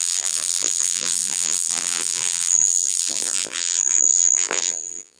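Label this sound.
chalkboard eraser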